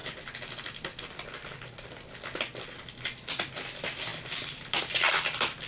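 Crinkling and rustling of trading-card packaging being handled, with many small clicks. It grows busier in the second half, and one sharp click comes near the end.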